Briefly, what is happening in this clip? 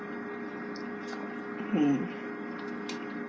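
Steady electrical hum with a few faint clicks, as a person sips a drink through a straw.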